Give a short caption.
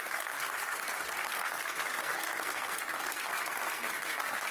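A room full of people applauding.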